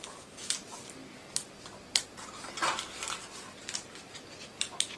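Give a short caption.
Plastic packaging crinkling, with sharp clicks and taps, as a USB cable and other small plastic-wrapped phone accessories are handled and set down on a table. The sounds come in irregular bursts.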